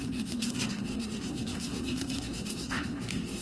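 Fillet knife scraping in quick short strokes between a fish fillet's skin and meat as the fillet is skinned, over a steady low hum. Two sharp clicks near the end.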